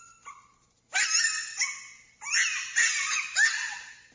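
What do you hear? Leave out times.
Tiny 50-day-old Taiwanese native dog puppy barking in high-pitched yaps: two faint yaps.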